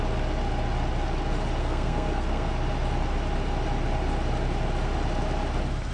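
Concrete truck's heavy diesel engine running steadily with a low rumble and a steady whine. It gets somewhat quieter about five and a half seconds in.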